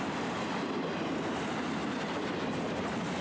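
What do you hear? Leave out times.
Freight train of double-stack container well cars rolling past, steel wheels on the rails making a loud, steady noise.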